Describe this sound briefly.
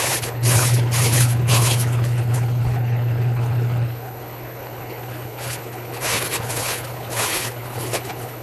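Cardboard being handled and slid over a cardboard-covered bench.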